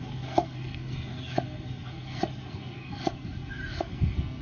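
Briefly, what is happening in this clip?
Cleaver slicing lemongrass stalks on a thick round wooden chopping board.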